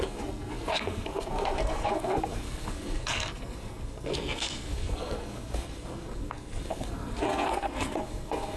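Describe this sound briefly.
Plastic LEGO Technic parts clicking as pins, axles and bushings are pressed into beams by hand: irregular short clicks and snaps.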